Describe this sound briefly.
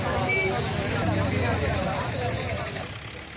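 A group of people talking, with road traffic noise underneath.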